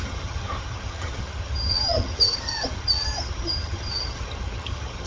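Urad dal grains tipped into a granite mortar with a light rattle, ending in a cluster of sharp clicks as the stone pestle moves. Midway there are a few short whimpering calls, some falling in pitch, from an animal.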